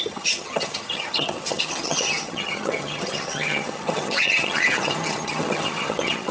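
Caged parrots squawking and chirping in short, scattered calls, with a few light knocks in between.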